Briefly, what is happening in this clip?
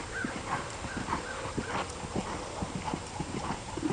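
Hoofbeats of a horse cantering on a sand arena: a steady run of dull thuds.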